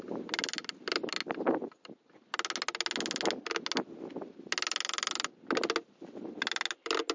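Cordless drill-driver driving screws into wooden boards, in a series of short runs, most under a second and one of about a second, with pauses between them.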